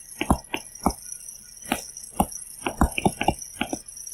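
Pen stylus tapping and scratching on a tablet screen during handwriting: a dozen or so faint, irregular ticks.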